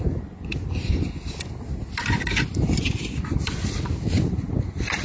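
Wind rumbling on the microphone, with scattered light clicks and taps; the sharpest click comes about four and a half seconds in.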